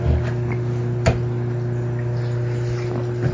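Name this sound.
machine hum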